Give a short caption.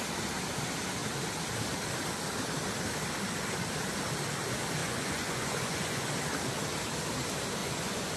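Mountain stream running high: a steady, loud rush of water cascading down the valley.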